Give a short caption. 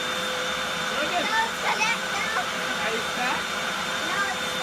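Vacuum cleaner running steadily with a high whine, sucking the air out of a large plastic trash bag through its hose.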